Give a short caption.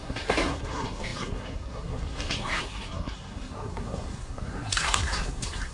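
Water splashing and dripping in a hole in the ice as a burbot is pulled out by hand.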